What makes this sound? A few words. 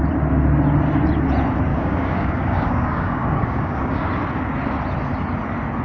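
ambient noise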